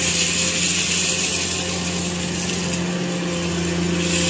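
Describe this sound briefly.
Komatsu PC210 hydraulic excavator's diesel engine running steadily while the machine digs, a constant engine hum with a hiss over it.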